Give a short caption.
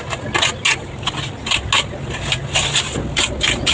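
Steel pointing trowel scraping and tapping on wet mortar over a concrete step: irregular runs of short scrapes and clicks as the mortar is spread and smoothed.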